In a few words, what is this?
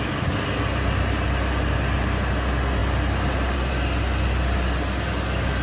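boat engine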